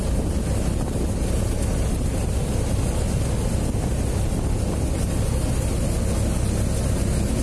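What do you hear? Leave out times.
Tractor engine running steadily and driving a threshing machine as it threshes cumin: a loud, continuous mechanical drone with a deep hum and the thresher's whirring noise over it.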